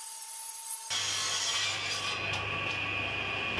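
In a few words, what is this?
table saw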